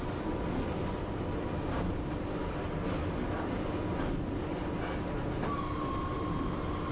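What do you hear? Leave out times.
Steady running noise of an EP1 electric locomotive at speed, heard from inside the cab, with a low hum throughout.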